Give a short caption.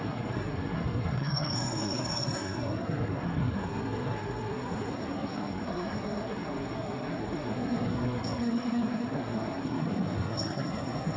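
City street traffic rumble.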